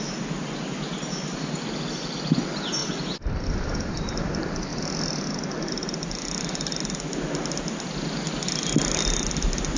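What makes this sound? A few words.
insects and birds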